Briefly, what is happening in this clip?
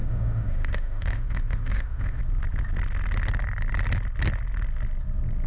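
Land Rover Defender Td5 driving, heard loud from inside its cabin: a dense drone of the five-cylinder turbodiesel and the road, with many knocks and rattles on top.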